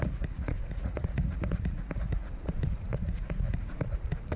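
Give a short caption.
Footfalls and jostling of a dog trotting along a concrete lane, picked up by a camera strapped to its head.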